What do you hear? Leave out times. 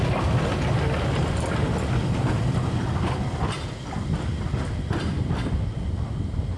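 Southern Railway S15 class steam locomotive No. 847 approaching and passing with its train. It grows louder, with clickety-clack from wheels over the rail joints and a hiss of steam.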